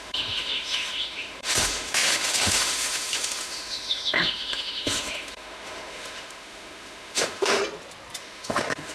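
Rustling of dry fallen leaves and knocks of camping gear as a man rummages in a backpack and pulls out a metal bow saw, laying it on the rock with a sharp clack just before seven and a half seconds in. A small bird gives a high trill twice in the background.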